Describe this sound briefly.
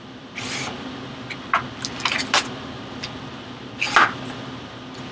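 Plastic shrink-wrap being torn and crinkled off a cardboard trading-card box by gloved hands: a few short rustles and crackles.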